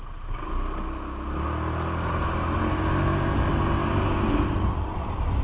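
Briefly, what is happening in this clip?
Motorbike engine idling steadily while stopped.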